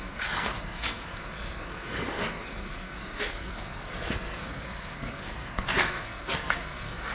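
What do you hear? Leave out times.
Crickets chirping in a steady high-pitched trill, with a few scattered knocks and scuffs over it.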